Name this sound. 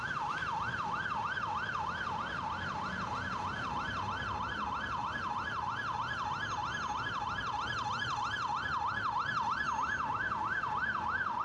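ambulance siren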